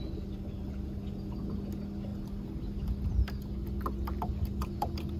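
WaterSnake ASP24 12-volt electric trolling motor running on its lowest forward speed with a faint steady hum as the kayak moves off from a standstill. From about three seconds in, small water splashes and drips patter irregularly against the hull.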